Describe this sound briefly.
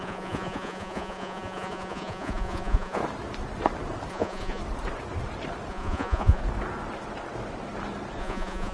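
Footsteps of a person walking on a dirt and gravel trail, a steady run of crunching steps.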